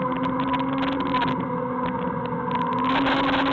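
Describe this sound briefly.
Segway's electric drive whining as it rides.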